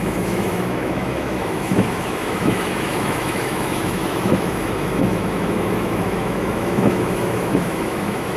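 Steady road and engine noise inside a car driving on a wet road, with windshield wipers sweeping. There is a short thump at each end of the sweep, in pairs about two and a half seconds apart.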